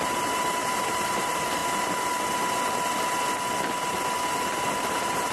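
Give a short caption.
Helicopter turbine engines running at flight power.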